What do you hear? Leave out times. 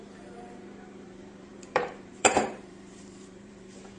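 Light clinks and knocks of metal parts being handled, in three short clusters, over a steady low hum.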